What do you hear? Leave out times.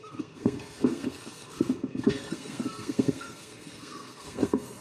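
Sponge scrubbing a soap-lathered metal cooking pot: a continuous scratchy rubbing, broken by irregular knocks and clinks of the pot as it is handled.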